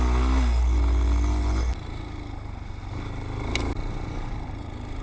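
Vitacci Raven 250's 229cc air-cooled single-cylinder engine running while riding, loud and steady at first; about two seconds in the throttle closes and it drops to a lower, rougher note as the bike slows. A single sharp click near the end.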